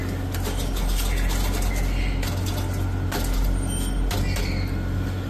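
Low steady hum of the Tahoe's 5.3-litre V8 idling, heard from under the truck, with a few sharp, irregular metallic clicks and rattles scattered through it. The rattle is the one being chased under the truck, which the mechanic puts down to part of the catalytic converter coming apart inside.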